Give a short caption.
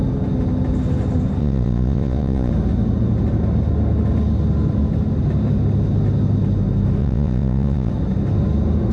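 Nova Bus LFS city bus under way, its engine running and tyres and road noise filling the cabin, with a steady high whine over the low engine note.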